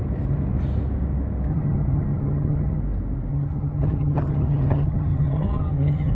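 Steady low rumble of a car's engine and tyres on the road, heard from inside the moving car's cabin. A voice starts just before the end.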